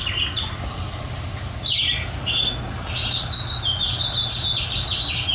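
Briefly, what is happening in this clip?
Small birds chirping and twittering in quick clusters with short pauses, over a faint low steady hum.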